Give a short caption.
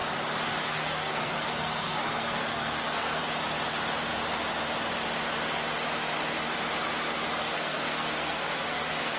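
Aircraft engine drone and rushing air heard inside the cabin, a steady even drone with a constant low hum.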